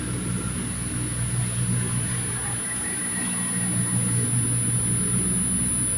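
Steady low electrical hum with a thin, high-pitched whine above it, slowly getting a little louder.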